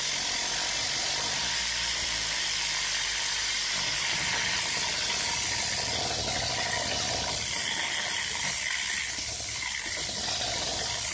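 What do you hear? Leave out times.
Compressed-air Tornado cleaning gun hissing as it blasts a mist of cleaning solution onto a car's roof lining.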